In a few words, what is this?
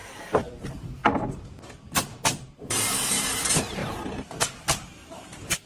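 circular saw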